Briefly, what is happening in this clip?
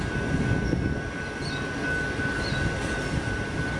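Double-stack intermodal container train rolling past: a steady rumble of the well cars with scattered wheel clicks, and a thin, steady high squeal from the wheels.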